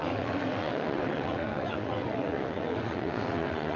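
Dirt-track modified race cars' engines running on the oval during the feature, a steady loud drone, with voices over it throughout.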